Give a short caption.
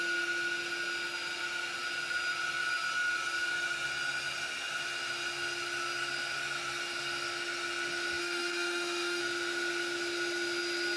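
Ecovacs Winbot Neo window-cleaning robot running on glass: the steady whine of its suction fan, holding a constant low tone and a higher-pitched one over an even whirring hiss.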